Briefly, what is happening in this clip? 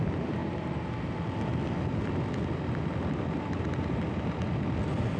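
Honda CG 125's single-cylinder four-stroke engine running steadily under way, with wind rushing over the helmet-mounted microphone.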